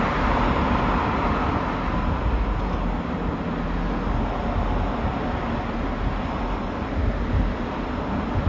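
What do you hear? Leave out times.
Audi A8-family sedan driving on a road: a steady rumble of engine and tyre noise.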